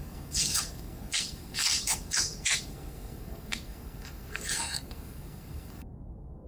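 A handful of short scrapes and knocks from a hand sliding across a wooden floor and grabbing a revolver, with a light click about three and a half seconds in.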